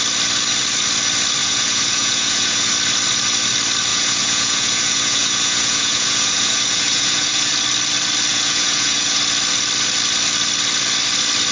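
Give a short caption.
P-51 Mustang's Packard Merlin V-12 engine running at steady cruise power, heard from inside the cockpit as a constant drone with a high hiss over it.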